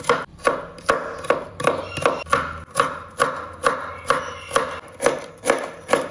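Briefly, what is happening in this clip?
Chef's knife chopping carrot on a wooden cutting board.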